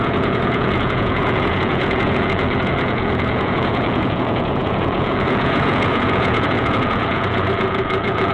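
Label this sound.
outboard motor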